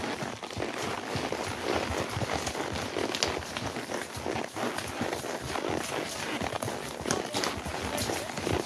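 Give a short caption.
Horses walking along a dirt trail covered in dry fallen leaves: a steady, uneven patter of hoofbeats and leaf crunching.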